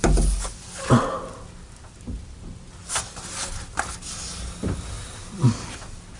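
PVC vent pipe being handled and dry-fitted: a dull thump at the start, then scattered light knocks and scrapes as the plastic pipe bumps the wooden framing and slides into a PVC elbow.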